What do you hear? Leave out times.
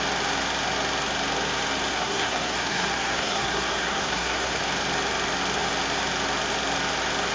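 16mm film projector running steadily: an even mechanical whirr.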